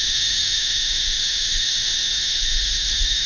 Angkor Thom, Preah Palilay
Crickets around the temple.